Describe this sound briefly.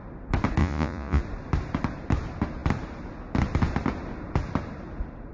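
Fireworks display.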